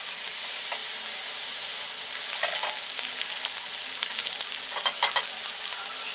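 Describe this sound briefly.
Onions and green chillies sizzling as they fry in oil in a metal karahi, stirred and scraped with a metal spatula.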